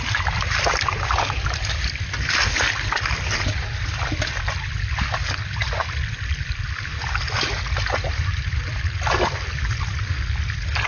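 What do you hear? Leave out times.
Hands splashing and sloshing through shallow muddy water in irregular bursts, with small drips and clicks, over a steady low rumble.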